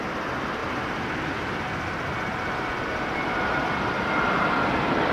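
Airbus A380's four Rolls-Royce Trent 900 jet engines on final approach, a broad rush of noise with a faint high whine, slowly growing louder as the airliner draws near.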